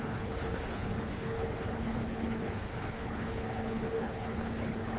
lipari harbour - ferry arrives
NAVE car ferry boat arrives in harbour of lipari
Lipari ME, Italy, 19 October 2009, 11:30